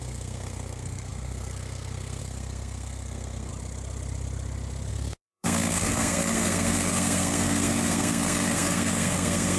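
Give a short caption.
A light aircraft's propeller engine ticking over a little way off. After a short break, the engine of a Czaw SportCruiser runs steadily at idle close by, louder, with its propeller turning.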